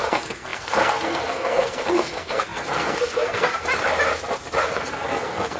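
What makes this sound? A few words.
dog and hose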